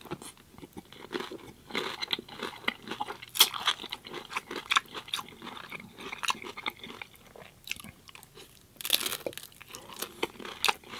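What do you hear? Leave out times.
Close-up crunching and chewing of hard-shell corn tacos: irregular crisp cracks as the shells are bitten and broken up between the teeth.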